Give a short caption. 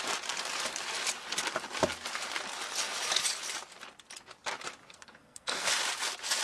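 Plastic zip-lock bags full of building bricks being handled and laid out, the bags crinkling while the loose bricks inside clack against each other.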